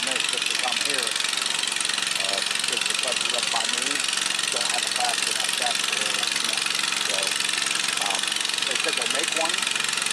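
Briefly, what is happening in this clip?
Several modified garden tractor engines running steadily at idle in a staging line, a constant loud mechanical drone with no revving. People talk nearby over the engines.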